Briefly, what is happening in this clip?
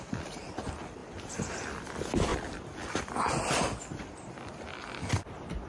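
Hikers' footsteps crossing a log footbridge: scattered, uneven thuds and knocks of shoes on the wood.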